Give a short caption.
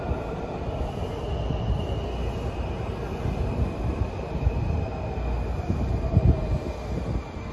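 Washington Metro subway trains moving through underground stations: a steady rumble with faint whining tones from the cars and wheels.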